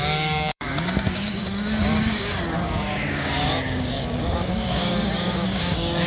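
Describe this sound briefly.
Several 50cc two-stroke KTM 50 SX motocross bikes running and revving up and down, their high-pitched engine notes rising and falling as they go round the track.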